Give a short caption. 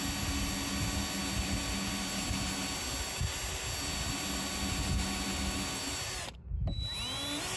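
Cordless drill drilling pilot holes through a door hinge's screw holes into weathered wood.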